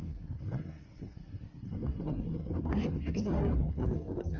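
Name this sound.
wind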